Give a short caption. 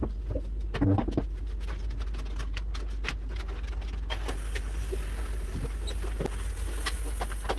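Canister steam cleaner running as it is pushed over a tiled floor.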